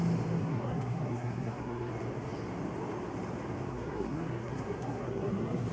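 Steady low hum and rumble of background noise, holding an even level with no distinct events.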